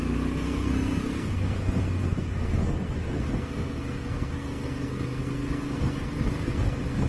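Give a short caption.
Yamaha Ténéré 700's parallel-twin engine running under way, its pitch rising and falling several times as the rider accelerates, shifts and eases off. Wind rushes over the helmet microphone throughout.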